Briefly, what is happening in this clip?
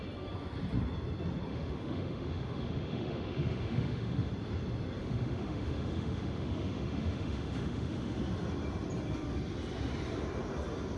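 JR West 105 series electric multiple unit running into the platform and braking to a stop, its wheels and running gear rumbling steadily.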